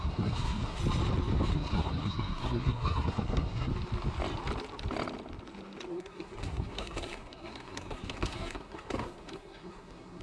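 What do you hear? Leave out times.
Wind buffeting the microphone and the rumble of a fat-tyred wheelchair with a front e-handbike attachment rolling over a dirt forest track.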